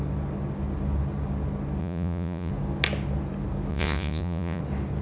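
Steady low hum of room noise, with a few short clicks: one about two and a half seconds in and a quick cluster about a second later.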